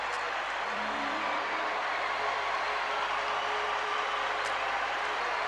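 Steady background noise with a faint, brief low voice about a second in.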